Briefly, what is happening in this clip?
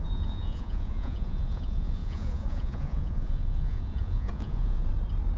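Steady low rumble inside a stationary car's cabin: the car idling.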